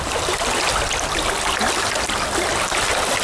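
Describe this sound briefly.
A dense shoal of small fish splashing and flicking at the surface of shallow water.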